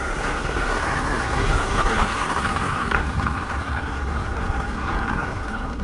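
Athearn HO scale F7A model locomotive's DC motor and gear drive whirring steadily as it runs along the track, with its wheels rolling on the rails; the sound thins out near the end.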